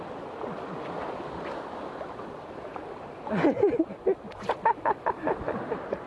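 Small waves washing along a rocky shore, a steady noise. About three and a half seconds in, brief voice sounds and a run of sharp short clicks break in, and a short voice sound comes near the end.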